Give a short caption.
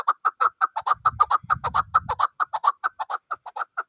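Chukar partridge calling in a long, unbroken run of rapid, evenly repeated notes.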